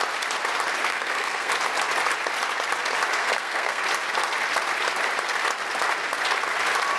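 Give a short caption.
Audience applauding steadily: a dense, even patter of many people clapping.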